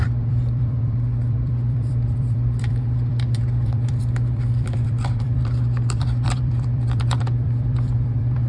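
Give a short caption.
Scattered light clicks and scrapes of a MacBook Air trackpad and its flex cable being handled against the laptop's metal top case.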